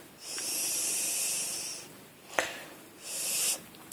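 Cat chirping with a breathy, toneless sound: one long chirp about half a second in and a short one near the end, with a sharp click between them.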